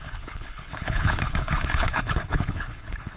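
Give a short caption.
Mountain bike riding over a rough dirt trail: the bike rattles and knocks over bumps, with tyre noise on the ground and wind buffeting the microphone.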